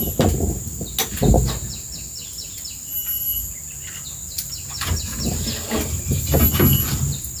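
Birds chirping in a few short, high notes, with irregular knocks and rustling handling noises near the start and again in the second half, over a steady thin high tone.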